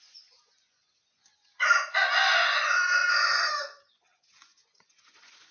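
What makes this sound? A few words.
rooster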